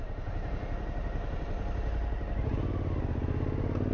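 Suzuki V-Strom motorcycle engine running as it is ridden through town traffic, with its pitch rising over the last second or so as it accelerates out of a turn.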